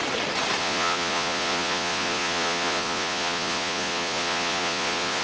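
Heavy rain falling, a steady even hiss, with one short faint high chirp about half a second in.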